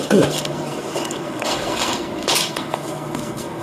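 A man sighs and clears his throat, then bites on dry uncooked macaroni, with a couple of faint short crunches.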